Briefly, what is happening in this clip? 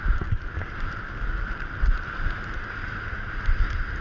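Skis running over packed snow at speed, with wind buffeting the microphone: an uneven low rumble with thumps over a steady hiss.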